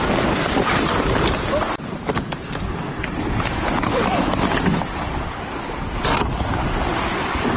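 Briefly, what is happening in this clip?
Wind buffeting the microphone over the rush of water along the hull of a 56-foot racing sailboat under sail, with a few short clatters of gear on deck.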